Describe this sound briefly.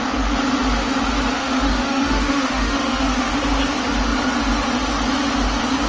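Steady whirring hum of a swarm of light-show drones' propellers, with an uneven low rumble underneath.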